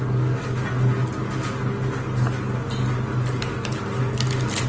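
Eating and table sounds: a few light clicks and small handling noises of hands picking at lettuce leaves and food on plates, more of them in the second half, over a steady low hum.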